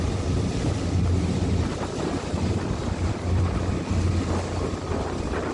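Albemarle 27 sportfishing boat running at speed: a loud, steady low engine drone that swells and dips, under wind buffeting the microphone and spray hissing off the hull.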